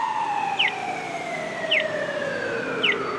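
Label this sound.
siren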